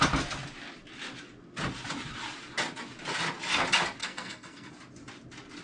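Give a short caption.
Renovation work by hand on a gutted wood-framed wall: irregular knocks, scrapes and clatters.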